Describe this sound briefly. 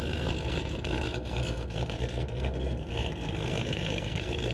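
Ford Mustang GT's 5.0-litre V8 running loud through its exhaust while parked, with the revs rising and falling a couple of times.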